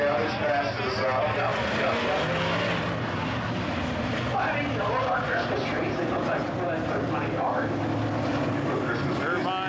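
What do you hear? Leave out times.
A field of IMCA Modified race cars' V8 engines running at slow pace speed around a dirt oval as the cars line up for a double-file restart: a steady, many-engined drone.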